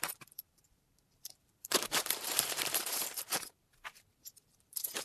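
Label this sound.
plastic blocks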